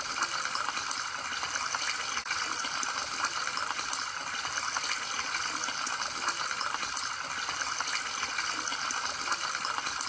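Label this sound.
aquarium filter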